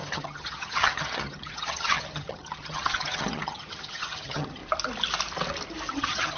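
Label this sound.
water splashing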